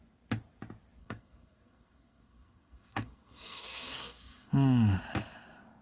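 Sharp, separate clicks, six in all, at uneven gaps. About two-thirds of the way through comes a long breath out, then a short voiced sound falling in pitch, like a sigh.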